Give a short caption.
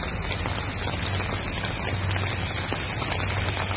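Steady rain falling on a wet road, an even hiss with a low rumble underneath.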